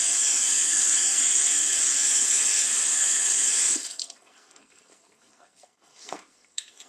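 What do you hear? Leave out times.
Kitchen faucet running into a stainless steel sink, the stream splashing over a small plastic cap held under it.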